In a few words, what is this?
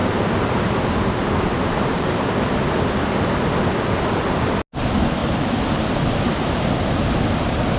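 stream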